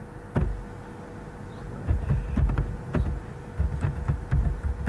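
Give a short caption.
Computer keyboard keystrokes in quick runs of typing with short pauses.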